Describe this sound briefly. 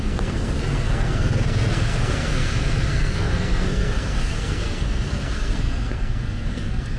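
Road traffic on a rain-soaked street.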